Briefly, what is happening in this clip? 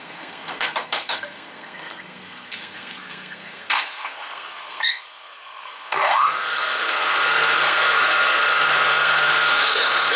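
Metal clicks and knocks of a T-handle chuck key tightening a lathe chuck.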